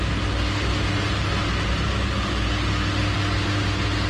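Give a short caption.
AL960B metal lathe running at a steady speed with an even hum while its tool takes a light skim cut along a spinning metal shaft.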